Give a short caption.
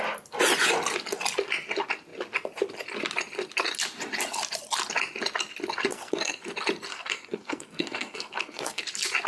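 Close-miked eating of spicy ramen with red crab, shrimp and kimchi: a steady run of wet chewing and crunching clicks.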